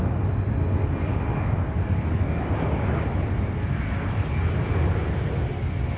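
Boeing C-17 Globemaster III's four Pratt & Whitney F117 turbofan engines, a steady, deep, loud jet rumble as the big transport flies low past.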